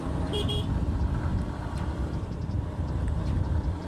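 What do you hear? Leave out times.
Hero Xtreme 160R motorcycle's single-cylinder engine running while riding through traffic.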